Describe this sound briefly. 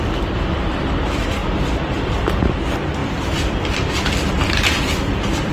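Paper banknotes and a leather wallet being handled: faint rustling of the notes with a few small clicks.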